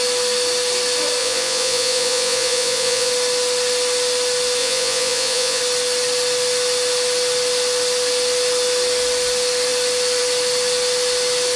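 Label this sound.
blower motor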